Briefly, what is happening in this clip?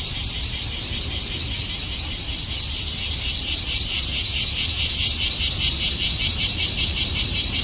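Cicadas singing.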